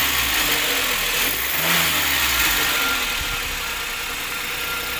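Maruti Alto 800's three-cylinder petrol engine idling evenly with no misfire, the miss cured by new valves in the rebuilt cylinder head.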